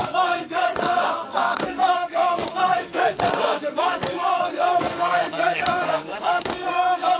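A crowd of men chanting an Iraqi tribal hosa together, a loud rhythmic shouted refrain in a mourning style, with sharp hits scattered through it.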